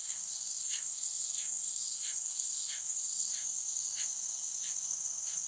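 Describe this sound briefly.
Kapalbhati breathing.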